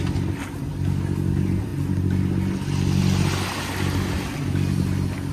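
Hunter 356 sailboat's inboard diesel engine running steadily while motoring, with water rushing past the hull that swells about halfway through.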